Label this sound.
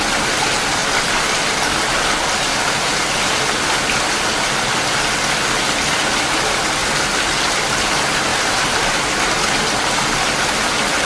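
rain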